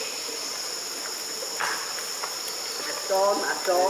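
Steady high-pitched drone of insects in the forest, unchanging throughout, with a single sharp click a little under two seconds in. Near the end a short burst of pitched voices or calls rises over it.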